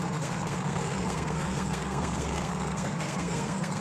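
Loud, unbroken din of traditional drums beating rapidly, mixed with crowd noise.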